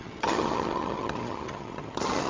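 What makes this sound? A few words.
tennis ball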